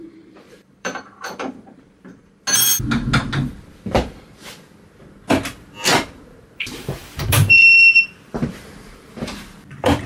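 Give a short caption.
A run of sharp clicks and knocks as switches and a circuit breaker in a wall breaker box are flipped.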